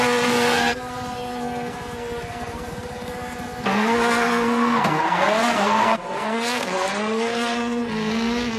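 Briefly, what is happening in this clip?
A Ford Fiesta rallycross car's turbocharged four-cylinder engine is revved hard, its pitch rising and falling over and over as the car drifts in circles, with tyre squeal. The sound jumps abruptly several times, where the footage is cut.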